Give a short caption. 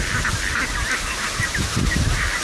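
A flock of domestic ducks calling continually in a dense, overlapping chatter.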